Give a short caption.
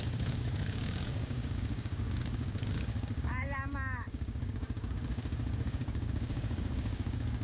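ATV engines running steadily as quad bikes crawl along a muddy trail.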